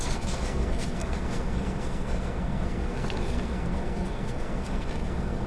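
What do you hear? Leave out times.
Reformed gym chalk discs crushed and squeezed by hand: continuous powdery crunching and crumbling, dense with small crackles. A steady low hum runs underneath.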